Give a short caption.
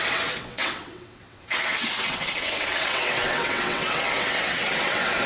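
Packing tape being pulled off the roll in long ripping stretches: a few pulls with short breaks between them.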